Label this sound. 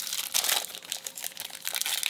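card pack wrapper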